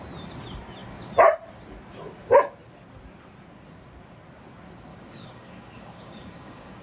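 A dog barks twice, once about one and a half seconds in and again about a second later. Faint bird chirps follow.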